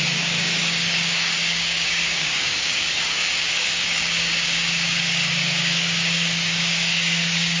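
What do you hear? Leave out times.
MSK4322X16 CNC wood tenoning and grooving machine running: a steady loud hum from its spindle motors with a hiss over it, little changing throughout.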